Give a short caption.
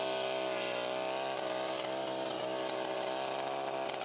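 Drag racing vehicle's engine at full throttle, loud.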